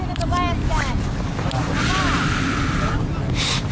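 Wind rumbling on the microphone, with faint, indistinct voices of people on the sideline. A short rush of hiss comes about halfway through, and another brief one near the end.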